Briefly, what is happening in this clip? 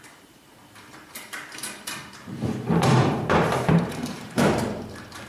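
A wooden desk drawer sliding open and hands rummaging through its contents.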